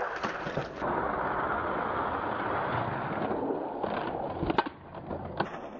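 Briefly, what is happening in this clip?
Several Hot Wheels die-cast cars rolling fast down a plastic six-lane downhill track, a steady rolling rumble of small wheels on the track.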